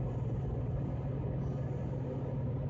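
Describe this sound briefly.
Washington Metro subway car running, heard from inside the car: a steady rumble with a low hum underneath and a faint high whine that comes and goes.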